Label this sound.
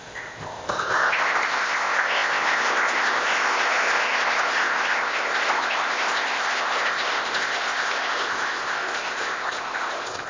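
applause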